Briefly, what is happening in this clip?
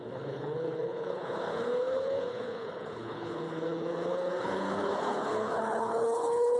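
Nissan 300ZX (Z32) V6 with a Stillen header, resonated test pipes, a custom X-pipe with Veilside resonators and a Veilside Evolution axle-back exhaust, driven past under about three-quarter throttle. The exhaust note rises, dips and rises again as it grows louder.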